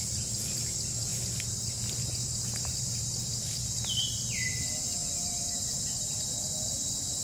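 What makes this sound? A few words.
bird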